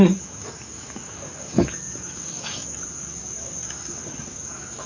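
Mostly quiet background with a steady high hiss. A brief vocal sound comes just after the start and a single light click about one and a half seconds in.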